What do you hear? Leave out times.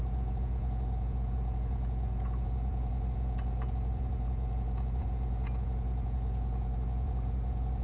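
Tow truck's engine idling, a steady deep drone, with a few faint clicks.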